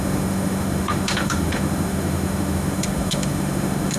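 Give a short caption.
Steady low mechanical hum.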